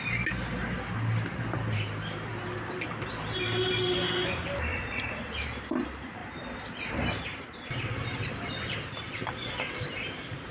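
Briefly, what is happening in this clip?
Stone pestle pounding in a stone mortar.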